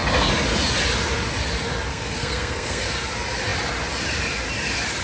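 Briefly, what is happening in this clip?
Class 390 Pendolino electric express train running through the station at speed.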